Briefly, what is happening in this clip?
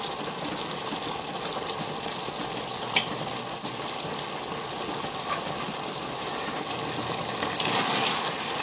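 Pork adobo bubbling and sizzling in a pot as the soy-vinegar sauce reduces and thickens.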